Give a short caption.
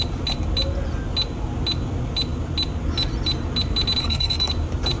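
Cubicon Style 3D printer's touch-panel key beeping as UP is held and tapped to raise the nozzle target temperature.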